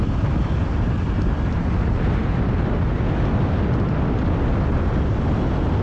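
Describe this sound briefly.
Steady, heavy wind rumble on the microphone of a camera riding an electric dirt bike down a dirt trail.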